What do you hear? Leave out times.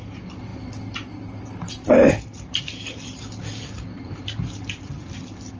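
Close, wet eating sounds: fingers squishing and kneading rice mixed with curry on a banana leaf, and mouth chewing, with many small sticky clicks and a few louder wet smacks.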